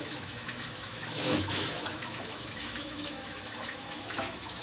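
Steady hissing, water-like noise of cooking on a gas stove, with a brief swell about one and a half seconds in and a few light clicks as a wooden spoon works in the pot of cooked dal.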